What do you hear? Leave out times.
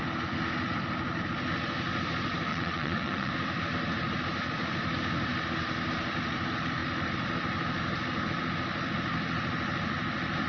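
Fiat 640 tractor's diesel engine running steadily under load, driving a PTO thresher that is threshing crop plants; a continuous, even machine sound with no changes.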